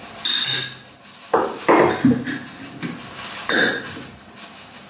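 Kitchen utensils clinking and scraping against a bowl as oats are measured in: a few sharp clinks with short ringing, about half a second in, around two seconds and near four seconds.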